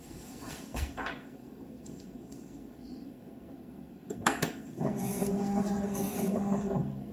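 BioChem SA semi-automatic biochemistry analyzer taking up a sample: a few light clicks as the glass tube is handled and the aspirate plate is pressed, then the analyzer's aspiration pump runs with a steady hum for about two seconds, drawing the liquid up through the sipper probe, and stops.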